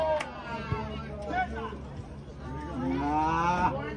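Spectators' voices by the pitch. A short laugh at the start, then scattered calls, and near the end one long drawn-out shout that rises slightly in pitch.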